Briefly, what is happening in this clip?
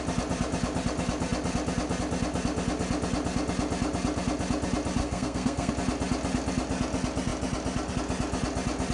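Powered drum tipper's lift drive running steadily with a fast, even pulse as the mast raises a clamped plastic drum.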